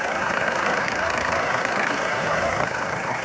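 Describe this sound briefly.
Air ambulance helicopter approaching and descending to land, its rotor and engine noise growing steadily louder as it comes close and hovers low over the sand.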